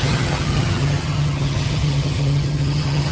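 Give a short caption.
Small waves breaking and washing up a sandy beach.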